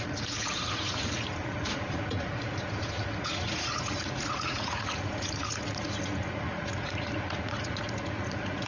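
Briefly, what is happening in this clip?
Liquid being poured from a small bowl into a clay pot of rice and sliced shiitake. It splashes and trickles in two spells, with a few light clicks after.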